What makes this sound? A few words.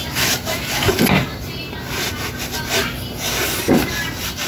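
cloth rubbing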